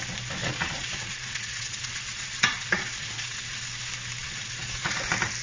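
Raw shell-on shrimp sizzling in hot olive oil and garlic in a frying pan, steady frying hiss, while a wooden spoon stirs them, knocking and scraping against the pan a couple of times midway and several times near the end.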